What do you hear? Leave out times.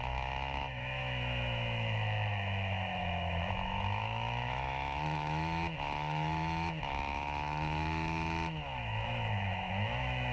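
Yamaha YZ450F's single-cylinder four-stroke engine at race pace, heard from a camera mounted on the bike. The revs climb and fall over and over, with several sudden drops as the throttle is closed or a gear is changed.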